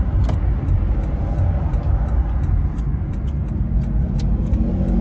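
Car cabin noise while driving: a steady low rumble of engine and road, with a few light clicks.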